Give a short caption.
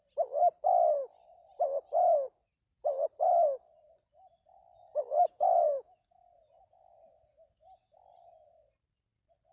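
Spotted dove cooing.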